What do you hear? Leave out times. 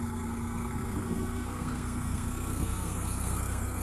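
Sonalika 740 tractor's diesel engine running steadily while its hydraulics raise a tipping trailer bed to dump a load of sand.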